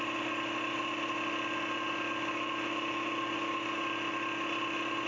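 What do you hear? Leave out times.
Campbell Hausfeld 60-gallon twin-piston air compressor with a 3.2 hp 240 V electric motor, running steadily under load as it pumps up its tank toward the shutoff pressure. A steady hum with a high whine over it.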